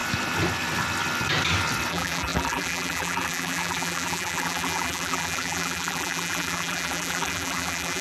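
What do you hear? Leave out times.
Chicken curry simmering in a pan.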